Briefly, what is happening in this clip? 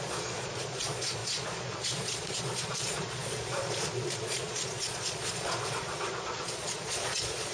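Handmade stainless-steel pineapple eye remover cutting diagonal grooves through the peeled fruit to take out the rows of eyes: a run of quick, irregular small clicks as the blade cuts the flesh and strips come away.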